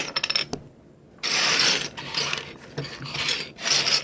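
Metal crown bottle caps rattling and clinking against each other and the desk as a hand spreads the pile out, in rough bursts with a short pause about a second in.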